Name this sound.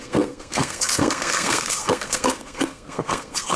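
ice chewing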